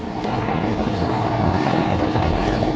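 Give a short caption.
Grumman F7F Tigercat in flight.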